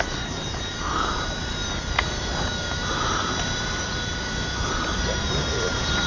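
Blade mCPX micro RC helicopter hovering low, its electric motor and small rotors giving a faint, steady high-pitched whine.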